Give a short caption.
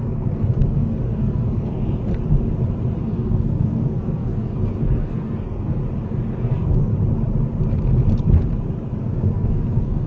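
Steady low rumble of road and engine noise inside a car cruising at about 28 mph, picked up by the windscreen dashcam's microphone.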